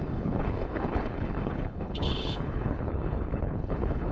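Wind buffeting the helmet camera's microphone while riding a motorcycle on a dirt road, with the Bajaj Pulsar 220F's single-cylinder engine running underneath. About two seconds in, a short high beep sounds for about half a second.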